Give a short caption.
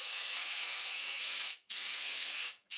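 Coolant splashing and trickling at the CNC mill.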